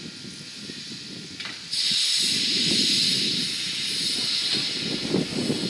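Standing steam locomotive releasing steam: a steady, loud hiss starts suddenly about two seconds in, after a brief faint one, over a low rumble.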